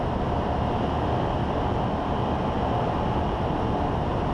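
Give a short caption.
KhAZ-30 light aircraft's piston engine and propeller running steadily in flight, a loud, even drone heard from inside the cockpit.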